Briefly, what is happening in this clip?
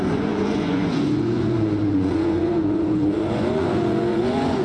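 A competition truck's engine revving hard and easing off over and over, its pitch swinging up and down repeatedly as it works through a tuff truck course.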